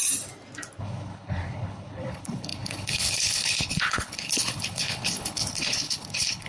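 Sizzling and crackling from a frying pan of chicken pieces with a small steel bowl of hot, smoking charcoal set among them, as the chicken is given a smoky charcoal finish. The crackling grows denser about two seconds in, with one sharp click about three and a half seconds in.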